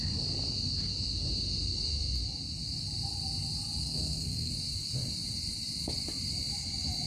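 Crickets singing at night in a steady, unbroken high-pitched chorus, with a faint click about five and a half seconds in.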